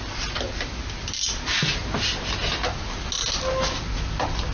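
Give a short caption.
Hand ratchet and socket backing out the valve cover's 10 mm bolts, with scattered metallic clicks and clinks of tool and bolts.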